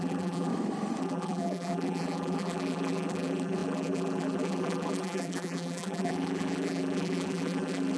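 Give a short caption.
Motorcycle engine running while riding, its note rising and falling a few times with the throttle, with scattered short knocks.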